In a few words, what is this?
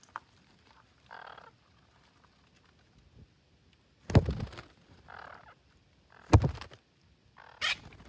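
parakeet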